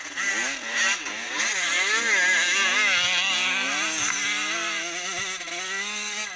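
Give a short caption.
Dirt bike engine ridden hard.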